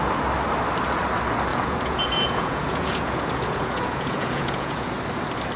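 Steady city road traffic noise, the even wash of passing cars, with a few faint high ticks and one short high tone a little over two seconds in.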